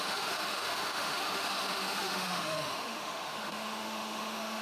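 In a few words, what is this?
blender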